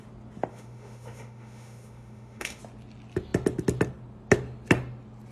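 A Pringles can handled and knocked against a ceramic plate to release an omelet cooked inside it: a few light clicks, then a quick run of taps and two louder knocks about half a second apart near the end, over a steady low hum.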